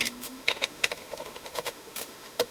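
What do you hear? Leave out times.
Irregular light clicks and ticks of a small screwdriver backing the screws out of an Asus F550Z laptop's plastic bottom case, with small taps as the loose screws are set down on a wooden desk.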